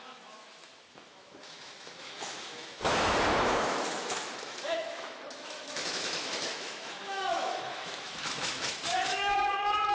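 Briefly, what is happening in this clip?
Airsoft guns, including a Kriss Vector replica, firing in repeated bursts of sharp clicking shots in a large echoing hall, with players shouting over them. A single loud thump stands out late on.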